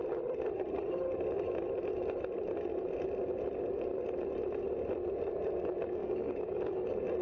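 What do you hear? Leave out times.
Off-road competition car driving, heard from inside its stripped, roll-caged cabin: the engine runs loud.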